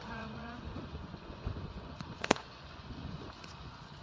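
Low, steady outdoor rumble of wind and handling noise on a handheld microphone, with a brief voice in the first second and one sharp click about two and a half seconds in.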